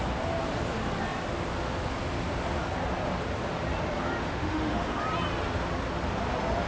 neoscenes: state fair washing cows
Pueblo, CO, USA, 29 August 2011